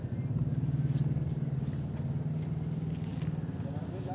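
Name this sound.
engine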